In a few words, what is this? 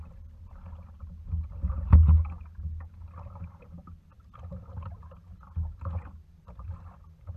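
water splashing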